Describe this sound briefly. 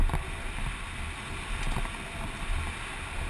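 Giant Glory downhill mountain bike descending a gravel trail at speed.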